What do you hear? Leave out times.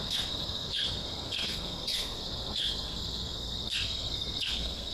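Small birds calling over a steady high insect drone.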